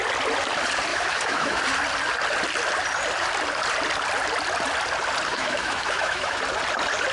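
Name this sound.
stream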